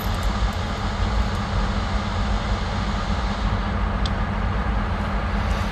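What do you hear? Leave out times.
Diesel locomotive idling: a steady low rumble with an even hiss of rain over it and a few faint ticks.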